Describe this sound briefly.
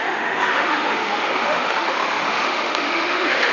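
Outdoor football-pitch ambience: a steady background hiss with faint, distant voices of players and spectators, and a few light knocks.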